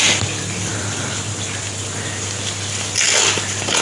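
A padded kraft-paper shipping envelope torn open by hand: a short rip just after the start and another a little after three seconds in, with faint paper rustling between.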